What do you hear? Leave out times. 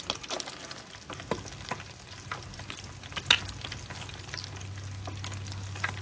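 A motorboat's engine approaching at speed.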